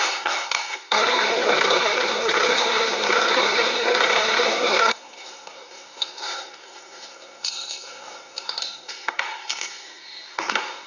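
A hammer strikes a center punch on a steel bar a few times, then a drill press runs steadily for about four seconds, drilling the steel, and cuts off suddenly. After that come scattered light metal clinks and scrapes as the chips are brushed away and parts are handled.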